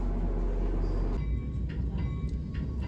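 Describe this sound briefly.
Passenger train at a station platform.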